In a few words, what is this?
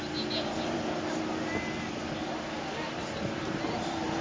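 engine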